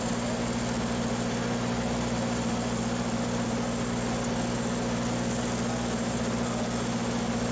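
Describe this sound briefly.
Engines running with a steady drone, over the hiss and crackle of stick (shielded metal arc) welding on a steel pipe joint.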